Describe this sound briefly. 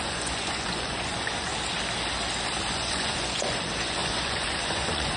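Papdi discs deep-frying in hot oil in a steel kadhai: a steady, quiet sizzle, with a few light clicks of a wire skimmer against the wok.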